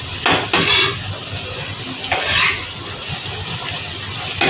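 A metal spatula clinks and scrapes against a steel kadai a few times while jackfruit pakoras are turned over in hot oil. The oil fries with a steady sizzle underneath.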